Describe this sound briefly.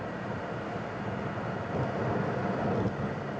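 Car driving along a road: a steady engine drone under tyre and road noise.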